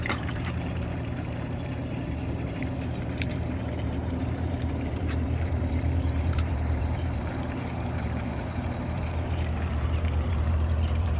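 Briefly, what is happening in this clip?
A steady low mechanical hum and rumble.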